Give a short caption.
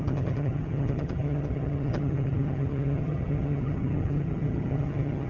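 Valtra tractor's diesel engine running steadily as the tractor drives, heard from inside the cab, with a few light clicks.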